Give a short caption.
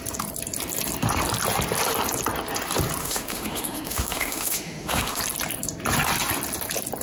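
Wet squelching and clicking of raw chicken pieces being mixed by hand in a thick spice marinade, irregular and uneven.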